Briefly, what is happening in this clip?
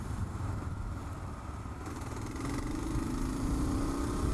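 Kawasaki KLR650 single-cylinder engine running under way, largely covered by heavy wind noise on the microphone.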